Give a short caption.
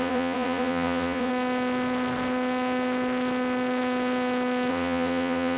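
Onboard sound of a radio-controlled T-28 model plane: its motor and propeller run at a steady high pitch.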